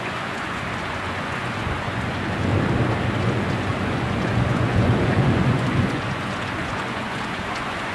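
Heavy thunderstorm rain falling steadily, with a low rumble of thunder swelling up about two seconds in and fading away by about five and a half seconds in.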